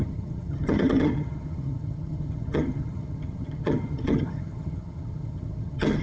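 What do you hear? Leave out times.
Scattered sharp knocks and clanks.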